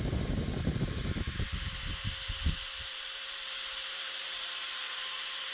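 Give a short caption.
Small electric angle grinder running with a steady whine, its disc grinding in several rough bursts against the thin aluminum tube of a laser pointer.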